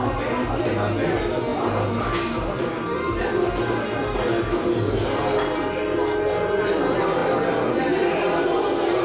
cafe cafetino, old town, Ljubljana - rainy
outside light rain, almost dark already, cups, people keep saying 'adíjo' ...